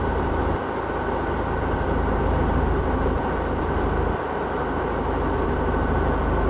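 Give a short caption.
Cessna 172's engine and propeller droning steadily, heard inside the cabin along with airflow noise.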